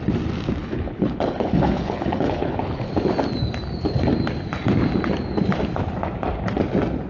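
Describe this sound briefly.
Distant fireworks going off again and again: an irregular run of bangs and booms, each trailing off in an echo.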